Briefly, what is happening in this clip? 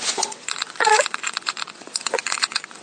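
Handling noise from an electric kettle's metal base and power connector being taken apart by hand: scattered clicks, taps and scrapes.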